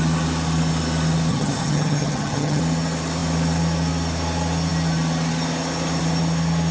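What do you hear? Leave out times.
Kubota BX1870 sub-compact tractor's three-cylinder diesel engine running steadily while plowing snow with its front blade.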